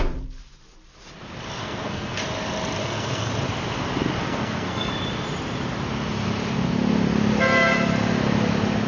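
Street traffic noise from passing vehicles, growing louder over several seconds, with a short vehicle horn toot about seven and a half seconds in.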